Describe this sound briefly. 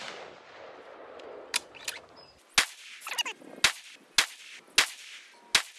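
A single .308 bolt-action rifle shot, very loud with a long echoing tail.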